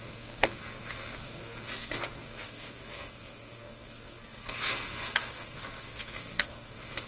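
Newspaper pages rustling and crinkling in a few short bursts as a cat paws at them and a hand lifts and turns them, over a steady low hum.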